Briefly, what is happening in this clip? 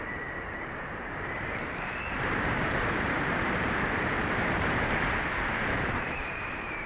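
Onboard sound of an FPV-Raptor 1600 electric model glider in flight.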